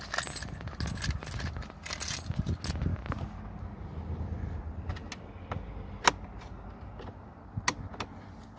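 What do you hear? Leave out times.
Scattered small metallic clicks and jingling from a screwdriver and screws being undone, and from handling the dashboard trim of a Mazda 6. The clicks come irregularly.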